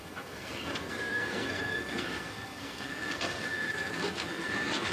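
Rail cars in a freight yard: a long, thin, high metal squeal of train wheels begins about a second in, over a low rumble, with several sharp clanks in the second half.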